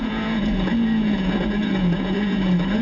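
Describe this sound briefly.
A VW Polo rallycross car's engine, heard from inside the cockpit.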